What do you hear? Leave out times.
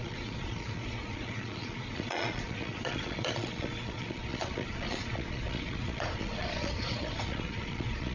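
A ladle stirring simmering tomato sauce in a stainless steel saucepan, knocking against the pot's side now and then.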